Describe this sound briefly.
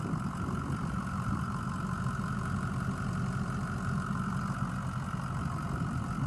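Ford 6.0-litre Power Stroke V8 turbo diesel idling steadily, fully warmed up after running over 40 minutes. A low rumble runs under a steady high whine, and the seller says the motor sounds great.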